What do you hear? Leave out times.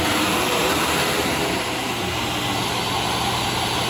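Upright vacuum cleaners running on carpet.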